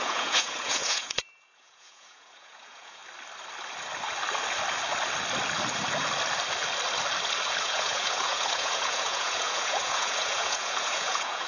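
A fast-moving shallow creek running over rocks: a steady rush of water that fades in after a sudden break about one and a half seconds in. Before the break, a couple of seconds of footsteps rustling in dry leaf litter.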